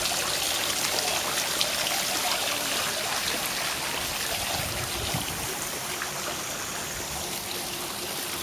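Running water splashing and trickling steadily, as from a garden fountain or pool channel, with a brief low bump about five seconds in.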